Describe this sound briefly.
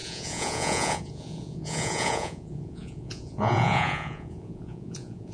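A person slurping cup-ramen noodles: three airy, hissing slurps.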